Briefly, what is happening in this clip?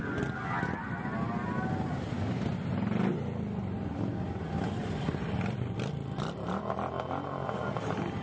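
Harley-Davidson V-twin motorcycles riding slowly past one after another, their engines rumbling at low speed.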